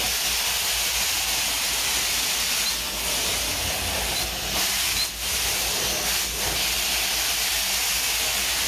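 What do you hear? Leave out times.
Carpet-extraction wand on an Everest 650 extractor, spraying and vacuuming across carpet tiles.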